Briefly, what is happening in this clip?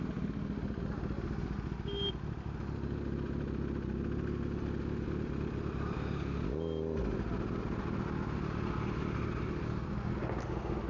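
Motorcycle engine running under way, heard with wind and road noise from the rider's helmet.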